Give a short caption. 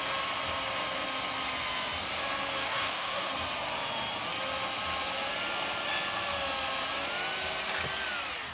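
Makita UC4041A 1800 W electric chainsaw cutting through a thick log under load, its motor pitch wavering.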